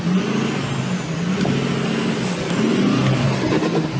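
Off-road pickup truck's engine revving hard and rising and falling in pitch as it claws up a steep dirt bank, with its tyres spinning and spraying dirt.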